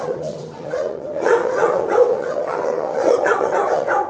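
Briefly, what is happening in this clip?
Many shelter dogs barking and yipping at once in a kennel block, a dense, continuous overlapping din that never lets up.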